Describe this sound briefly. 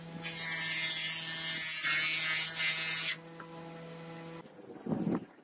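Bench grinder motor running with a steady hum.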